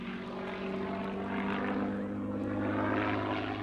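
Hawker Fury biplane's supercharged Rolls-Royce Kestrel V-12 engine and propeller running in flight during aerobatics, a steady drone whose pitch shifts slightly as the aircraft manoeuvres.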